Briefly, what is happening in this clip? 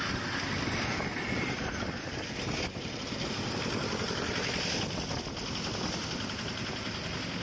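Riding noise on a moving motorcycle: a steady rush of wind on the microphone over the engine and the tyres on the road.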